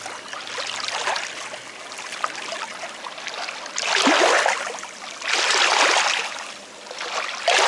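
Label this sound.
water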